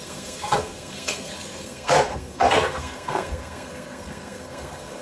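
A handful of hard knocks and clunks from objects handled at a recessed metal soap dish in a tiled bathtub wall. The two loudest come about two and two and a half seconds in.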